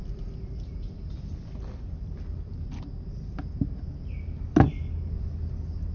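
A steady low rumble with a small click about three and a half seconds in and one sharp knock a second later, as honeycomb is cut with a knife and handled over a plastic bucket.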